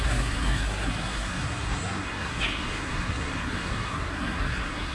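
Steady city road traffic: cars and buses running around a busy roundabout, a continuous low rumble with a few faint short chirps about halfway through.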